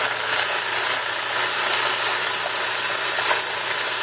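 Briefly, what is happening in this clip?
Electric mixer running at steady speed, its twin wire beaters whirring through egg and sugar as they are beaten until thick.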